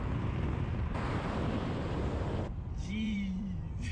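Tesla Model 3 Performance driving past, a loud, steady rush of tyre and wind noise with no engine note that stops abruptly a little under three seconds in. A voice follows briefly.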